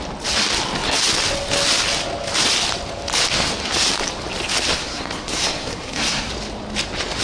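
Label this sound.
footsteps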